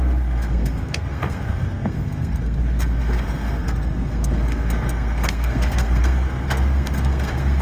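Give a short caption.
Car on a wet road in the rain.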